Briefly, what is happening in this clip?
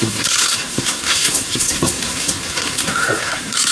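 Intermittent rustling and scraping in short bursts over faint murmured voices in a crowded room.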